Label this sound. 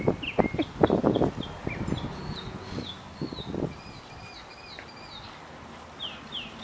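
dogs playing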